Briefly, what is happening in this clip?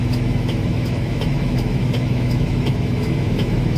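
Vehicle engine idling, a steady low hum.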